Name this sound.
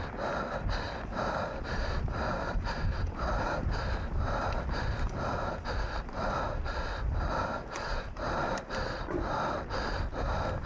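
breathing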